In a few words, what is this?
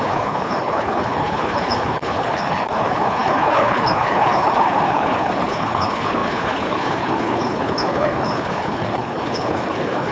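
animal chirps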